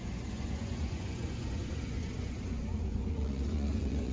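A truck engine idling with a steady low rumble that grows slightly louder about three seconds in.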